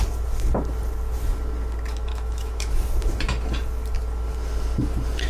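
A few light, scattered plastic clicks and taps from hands handling a handheld radio in its clip-on plastic holster, over a steady low hum.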